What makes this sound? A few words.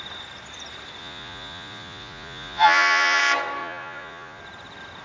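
train horn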